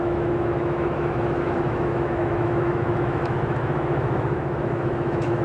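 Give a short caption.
Metra diesel push-pull commuter train running along the line: a loud steady engine drone with a held tone and rail rumble, with a few sharp clicks from the wheels.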